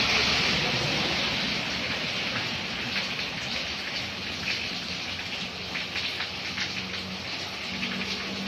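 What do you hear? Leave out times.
Steady rain falling on a wet street.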